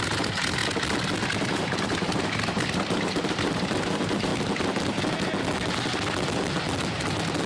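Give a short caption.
Fireworks finale barrage: aerial shells launching from mortars and bursting in rapid, continuous succession, a loud unbroken rattle of reports with no pause.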